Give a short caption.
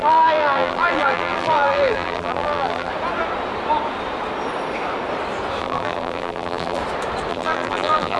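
Players shouting to each other during a football match.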